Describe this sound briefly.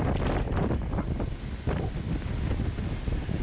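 Riding noise from a Honda PCX 125 scooter on wet roads: heavy wind rush on the microphone over the low hum of its small single-cylinder engine and the tyres.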